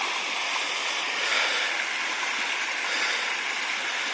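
Shallow rocky creek running over stones: a steady rush of water.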